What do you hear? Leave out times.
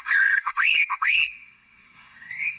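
White-rumped shama (murai batu) singing.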